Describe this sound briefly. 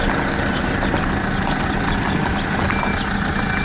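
Tata Harrier's diesel engine running as the SUV drives slowly over a rough dirt track, with scattered clicks and a couple of louder knocks from the tyres rolling over loose stones and gravel.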